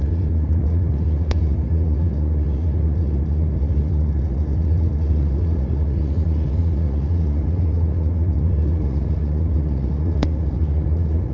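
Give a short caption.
Steady low rumble and hum inside a moving passenger train carriage, with a few faint clicks now and then.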